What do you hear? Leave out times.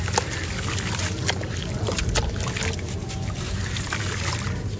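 Gritty sand-cement cylinder crumbling in wet hands: soft crunching with a few sharp crackles as pieces break off, and grit trickling and dribbling into water.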